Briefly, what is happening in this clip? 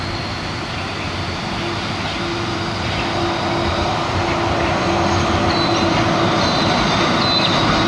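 Bombardier Flexity 2 light-rail tram passing.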